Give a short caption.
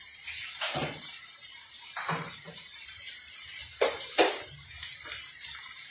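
Chopped vegetables, spices and dried fish sizzling in oil in a frying pan, a steady hiss. A handful of sharp clicks and knocks sound over it.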